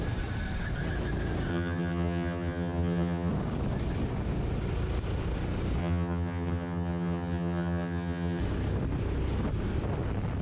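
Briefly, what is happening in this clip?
Gasoline go-kart engine running hard through a lap, its revs rising and falling with the corners, with wind noise on the helmet-mounted microphone.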